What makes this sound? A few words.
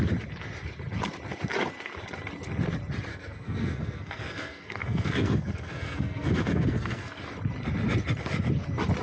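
breathing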